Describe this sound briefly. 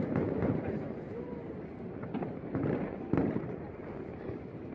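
Aerial fireworks display, an irregular, continuous run of booms and crackling bursts.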